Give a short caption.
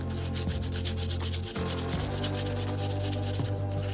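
Sandpaper rubbed by hand in quick, even back-and-forth strokes over a 3D-printed resin lure body; the cured resin sands easily.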